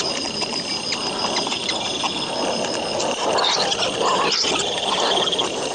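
Wild boar sow and piglets grunting and rooting as they feed, with many small clicks and rustles, sped up fourfold so the grunts come out high and quick. A louder burst of calls comes about three and a half seconds in.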